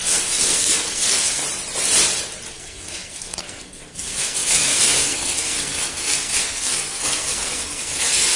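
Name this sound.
plastic bag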